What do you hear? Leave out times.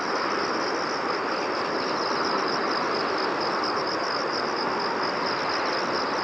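Crickets chirping in a steady chorus, a continuous high-pitched trill with fast pulsing, over a steady background hiss.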